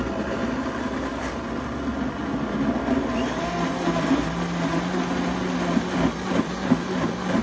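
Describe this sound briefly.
Countertop blender switching on suddenly and running steadily at speed, puréeing tomatillos, onion, serrano peppers and cilantro into a salsa.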